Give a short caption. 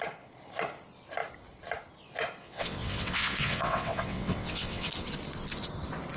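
Chef's knife chopping on a wooden cutting board, cutting red chilli, garlic and fresh cilantro.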